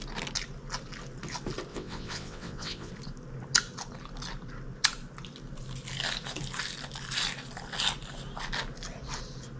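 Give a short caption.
A person biting and chewing crisp fried food close to the microphone: many small crunches and mouth clicks.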